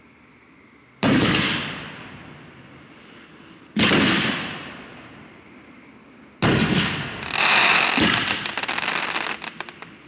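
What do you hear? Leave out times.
Aerial fireworks shells bursting overhead.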